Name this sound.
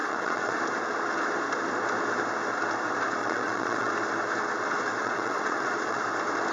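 rain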